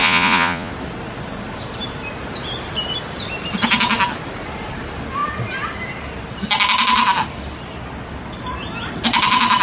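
A goat bleating four times, each bleat a short quavering call, the last two the loudest. Faint high chirps sound between the bleats.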